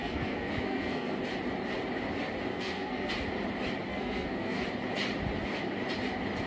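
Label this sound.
treadmill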